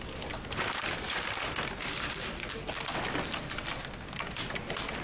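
Computer keyboard typing: irregular light key clicks, a few of them sharper, with brief clusters.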